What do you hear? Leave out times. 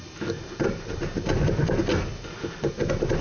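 Tang broach scraping out the drilled tang hole in a curly maple handle block, widening it to fit the tang.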